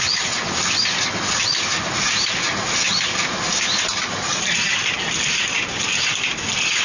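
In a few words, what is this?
die-cutting machine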